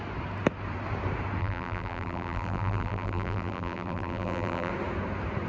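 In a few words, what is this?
traffic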